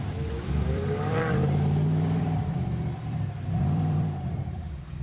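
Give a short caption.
Gumpert Apollo's twin-turbo V8 revving up and down several times as the car moves off.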